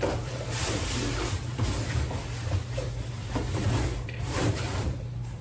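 Off-camera handling while packing gift boxes: a series of short rustles and light knocks. A steady low hum runs underneath.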